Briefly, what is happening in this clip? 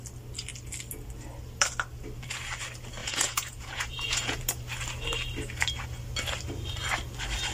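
A hand rubbing and squeezing wet, salted eggplant slices in a plastic bowl.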